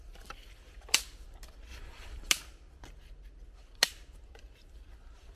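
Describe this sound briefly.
Sharp cracks of wood being struck.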